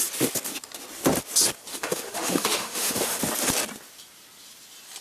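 Cardboard shipping box being opened by hand: flaps and packing rustling, scraping and knocking as a cast iron wok is pulled out of it. The handling noise stops about three and a half seconds in.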